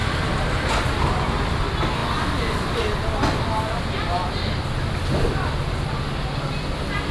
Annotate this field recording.
walking in the Old traditional market, traffic sound